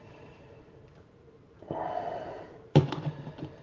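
Mostly near silence, broken by a short soft breath-like sound about two seconds in and a single sharp click about a second later.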